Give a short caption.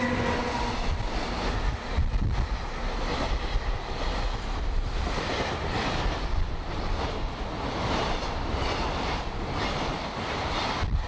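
Electric freight train passing at speed.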